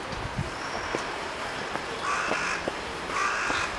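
A crow cawing twice in the second half, two calls each about half a second long and about a second apart.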